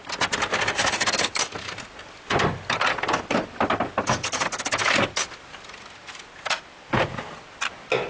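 Socket ratchet wrench clicking in quick runs as it undoes a bolt holding a sheet-metal interlock switch box, followed by a few scattered clicks and knocks of the metal box being handled.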